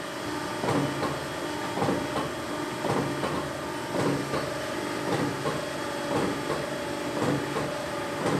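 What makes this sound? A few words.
hydraulic press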